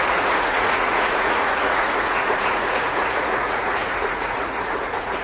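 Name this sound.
applause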